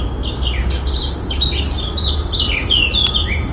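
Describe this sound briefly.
Small songbirds chirping and singing in several bouts of quick, high, rapid notes, over a low steady background rumble.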